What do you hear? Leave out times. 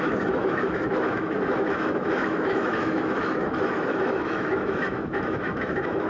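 Cruise ship's anchor chain running out over the windlass as the anchor is dropped: a steady, dense metallic rattle of chain links.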